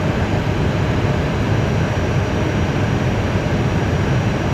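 Steady cockpit noise of an Airbus A320 in descent: a constant rush of airflow and engine noise, deepest in the low end, with no change through the stretch.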